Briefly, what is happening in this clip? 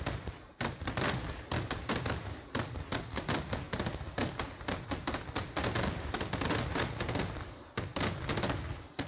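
Kerala temple fireworks (vedikkettu).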